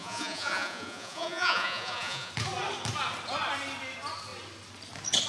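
A basketball bouncing on a hard court during play, a few dull thumps, among players' and spectators' indistinct shouts, with a sharp smack near the end.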